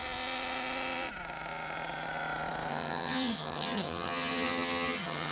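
Small O.S. nitro RC engine running on a break-in tank, its main needle leaned a little over an eighth of a turn. It drops from a higher speed to idle about a second in, then gives two short throttle blips and a longer rev about a second long near the middle before settling back to idle.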